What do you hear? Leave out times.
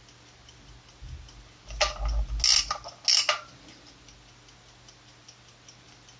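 Soviet 60ChP aircraft cockpit clock ticking faintly while its knobs are worked.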